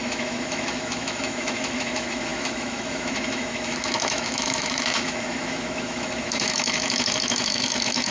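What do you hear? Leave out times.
Wood lathe running with a steady hum while a bowl gouge cuts a glued-up hardwood blank.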